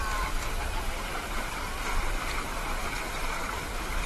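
A dog gives one short, faint, wavering whine at the very start, then near silence over a low rumble.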